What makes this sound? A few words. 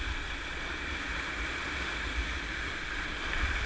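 river rapids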